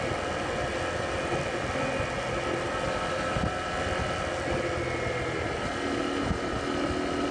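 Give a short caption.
A small vehicle's motor running steadily while driving, with a constant high whine and a lower hum that drifts a little in pitch now and then.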